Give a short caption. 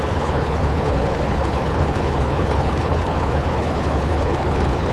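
Steady low hum with a hiss over it from running machinery, unchanging throughout.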